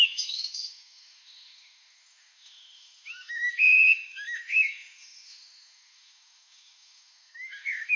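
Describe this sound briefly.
A songbird singing.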